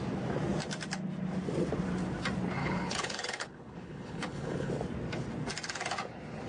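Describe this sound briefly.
Torque wrench being worked on subframe bolts: scattered metallic clicks and knocks.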